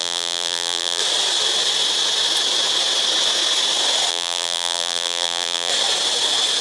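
Steady, high-pitched insect drone of forest cicadas: an even hiss that neither breaks nor changes in level.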